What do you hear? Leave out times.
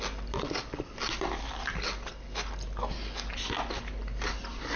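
Close-miked chewing and crunching of food, mostly vegetable salad eaten from a bowl.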